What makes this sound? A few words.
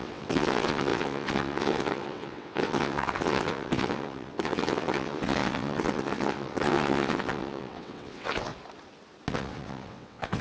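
fireworks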